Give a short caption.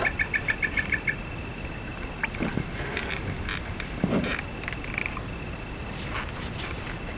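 Night insect chorus: crickets trilling steadily at a high pitch.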